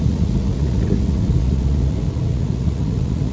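Steady low rumble of a car in motion heard from inside the cabin: engine and tyres on a wet road.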